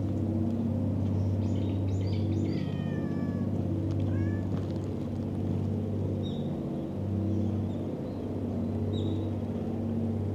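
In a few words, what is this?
cat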